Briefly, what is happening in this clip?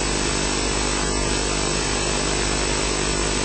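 Steady electrical mains hum with a constant high-pitched whine over an even hiss: the background noise of a nest-camera audio feed.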